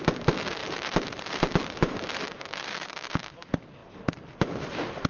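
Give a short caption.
Evolution Snowstorm 2 firework shooting.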